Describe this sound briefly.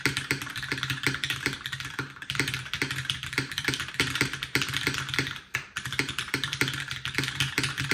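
Fast continuous typing on a dnworks SBL custom mechanical keyboard fitted with linear black switches on an aluminium plate and TX stabilizers.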